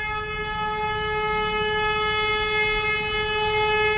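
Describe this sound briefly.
Diesel locomotive's horn sounding one steady note in two long blasts.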